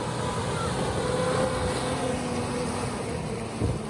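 Off-road 4x4's engine working hard under load as it ploughs through deep mud, tyres churning and throwing mud, with a short knock a little before the end.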